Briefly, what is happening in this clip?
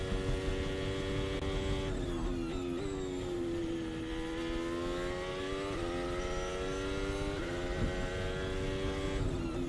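Formula One car engine on an onboard lap of the Circuit de Barcelona-Catalunya, held at high revs with short steps in pitch at each upshift.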